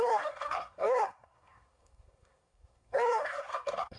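Turkey gobbling: three short calls in quick succession, then another after a pause of about two seconds.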